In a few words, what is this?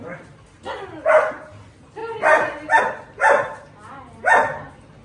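dog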